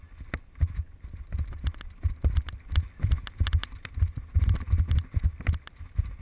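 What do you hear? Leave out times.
Mountain bike riding fast down a dirt singletrack, heard from on the bike: a dense, irregular clatter of rattles and knocks as it rolls over bumps and roots, over a low rumble.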